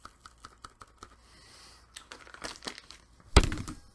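Handling noise: a run of light clicks, then rustling, and a loud thump about three and a half seconds in.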